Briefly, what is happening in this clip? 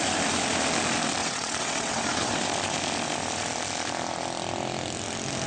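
Engines of several mini dwarf race cars running as they lap a dirt oval, the sound swelling and fading as the cars come by.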